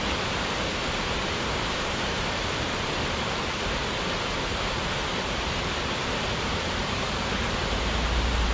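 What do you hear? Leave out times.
Steady, even rush of falling water from a waterfall.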